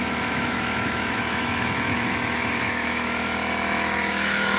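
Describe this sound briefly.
Compressed-air foam-making rig (a Little Dragon aircrete foam generator run off an air compressor) running steadily while it pushes foam out of the wand, a loud even mechanical hum.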